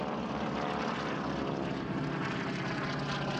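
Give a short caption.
Several Harvard trainers' Pratt & Whitney R-1340 nine-cylinder radial engines and propellers drone overhead, each pitch sliding up and down as the aircraft pass.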